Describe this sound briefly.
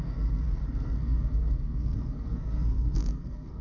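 Wind buffeting the microphone and a tyre rolling on asphalt while riding along, a steady low rumble.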